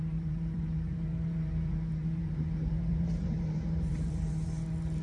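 Steady low hum inside a stationary car's cabin, with a few faint steady tones.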